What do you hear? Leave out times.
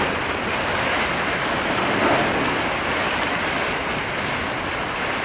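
Steady rushing of wind and water, with wind buffeting the microphone.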